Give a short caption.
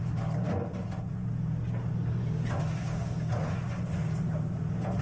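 Steady low drone of the crab boat's engine and deck machinery, with repeated clattering knocks as crabs and the crab pot hit the metal sorting table and chutes.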